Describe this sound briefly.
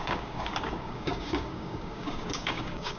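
Food-prep handling sounds: plastic packaging crinkling and scattered clicks and knocks.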